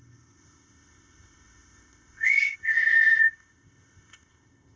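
A person whistling to call a puppy's attention: a short rising note, then a longer, steady, slightly lower note, about two and a half seconds in.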